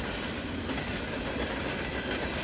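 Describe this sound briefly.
Norfolk Southern freight train of open-top hopper cars rolling past: a steady, loud rumble and clatter of steel wheels on the rails, with no break.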